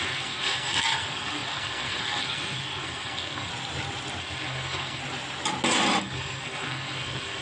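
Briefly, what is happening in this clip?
Hot oil sizzling steadily in an aluminium kadai, with a metal slotted spoon clinking against the pan.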